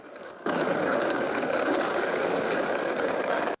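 Electric scooter's rear hub motor rolling on concrete with no tire, giving a loud, rough, rapid rattling noise. It starts about half a second in and cuts off suddenly near the end.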